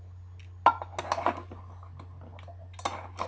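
Empty tuna can clanking and scraping on a tile floor as a dachshund noses and pushes it: one sharp clank about a second in, then runs of clinks and scrapes, with another run about three seconds in.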